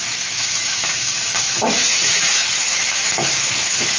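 Sliced onions and green chillies sizzling in hot oil in a kadai, stirred with a wooden spatula that knocks against the pan a few times.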